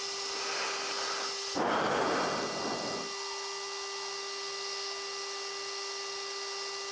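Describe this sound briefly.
Steady electrical hum with fixed tones from the aircraft's intercom and radio audio feed.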